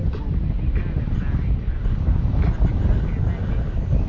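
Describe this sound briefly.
Wind rushing over the microphone of a camera on a paraglider in flight: a steady loud rumble, heaviest in the lows, with a few short knocks.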